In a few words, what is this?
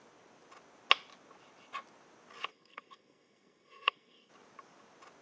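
knife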